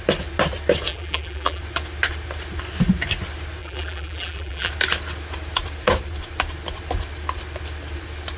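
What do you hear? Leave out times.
Hand kneading pumpkin and glutinous-rice-flour dough in a plastic bowl.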